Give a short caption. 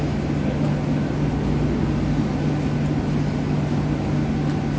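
Steady low mechanical hum of a running appliance, with one constant low tone, and a few faint clicks over it.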